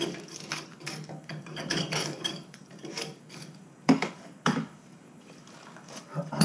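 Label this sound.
scraper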